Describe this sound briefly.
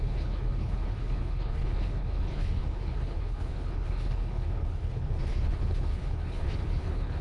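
Cabin noise of a Scania OmniCity CN230UB single-deck bus under way: the five-cylinder diesel drones steadily over road rumble, heavy in the low end.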